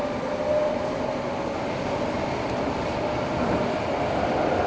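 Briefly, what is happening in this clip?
Interior running sound of an Eidan 03 series subway train on the Hibiya Line.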